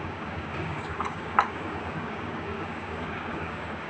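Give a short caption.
A few light clinks of a spoon against a bowl over a steady background hiss.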